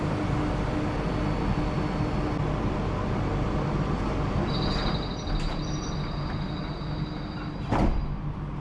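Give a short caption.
A vehicle running steadily: a low rumble and hum with a faint high whine.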